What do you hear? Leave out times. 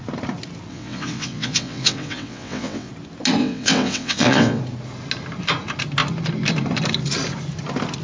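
Torque wrench and socket on the flow control valve cylinder head bolts of a Ford 1920 tractor, being tightened to 60 foot-pounds: scattered sharp metal clicks.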